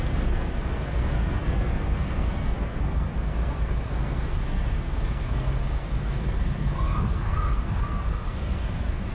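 Motorcycle engine running steadily at low revs, idling and then rolling forward slowly in traffic. A few short high rising tones sound briefly about six and a half seconds in.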